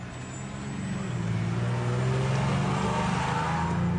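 A heavy engine accelerating: a low drone that rises slowly in pitch and grows louder over the first three seconds, then holds.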